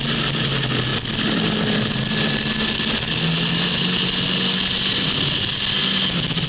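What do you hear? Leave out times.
Car engine running under way, its pitch rising and falling several times as it is driven through bends, over steady wind and road noise.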